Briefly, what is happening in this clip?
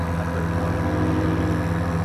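Ferrari V8 engine idling steadily, low and even, as the car creeps forward at walking pace.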